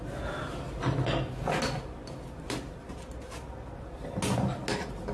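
Hand tools clinking and scraping against terracotta floor tiles and wet mortar: a handful of short, sharp knocks at irregular intervals.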